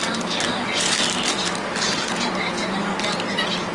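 Plastic packaging crinkling and rustling as small accessory packets are handled and opened, with background voices of other people talking.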